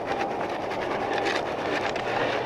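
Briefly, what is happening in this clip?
Wood-framed wire-mesh soil sifter shaken by hand, dirt rattling and scraping through the screen in a quick, uneven patter of small ticks as it sprinkles a light covering of soil over a bedded trap.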